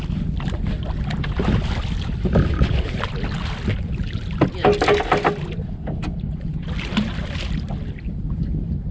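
A hooked striped bass thrashing and splashing at the surface beside a small skiff as it is brought in, in short bursts with the loudest about halfway through, over a steady low rumble of wind on the microphone.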